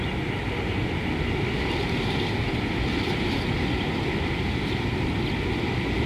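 Steady outdoor ambience at a watering hole: a constant low rumble with a steady higher hiss over it, unchanging throughout.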